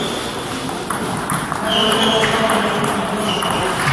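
Table tennis ball being struck back and forth in a rally: a few sharp, ringing pings as it hits the bats and the table.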